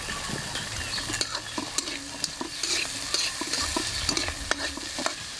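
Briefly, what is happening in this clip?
Food frying and sizzling in a hot pan, a steady crackle with many small pops.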